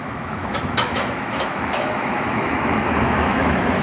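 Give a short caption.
A vehicle passing by.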